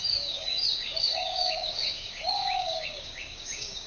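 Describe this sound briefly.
Birds calling.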